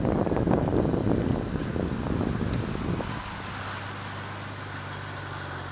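Vehicle engine running at low speed with a loud rough rumble for the first three seconds, which drops away to a steady low engine hum for the rest.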